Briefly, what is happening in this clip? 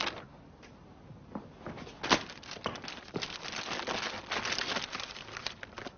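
Paper being handled.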